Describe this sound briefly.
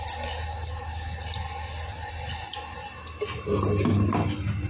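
Deerma ultrasonic humidifier running: a low steady hum with small scattered clicks and drip-like ticks.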